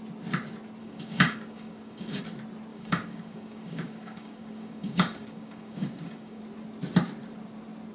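Kitchen knife slicing a pepper on a cutting board: sharp knocks of the blade hitting the board, about one a second.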